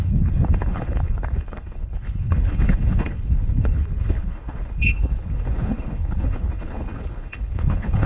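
Wind buffeting a helmet camera's microphone during a fast mountain bike descent on a rough dirt and rock trail, with the knocks and rattle of the bike over roots and rocks. A brief high squeak about four and a half seconds in.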